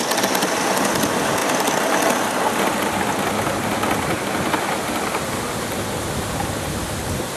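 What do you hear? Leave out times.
Gauge 1 live-steam model train running past on garden track, its wheels and wagons clicking and rattling steadily over the rails.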